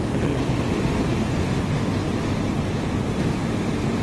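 Steady road and wind noise from a vehicle moving along at speed, an even low rumble with hiss and no changes.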